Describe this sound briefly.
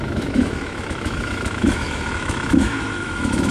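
Off-road dirt bike engine being ridden, its revs rising and falling again and again as the throttle is worked.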